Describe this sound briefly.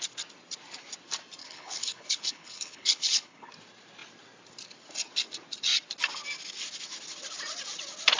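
Small steel trowel scraping and pressing wet cement mortar against a metal straightedge held on a rendered wall, in many short strokes with light clicks.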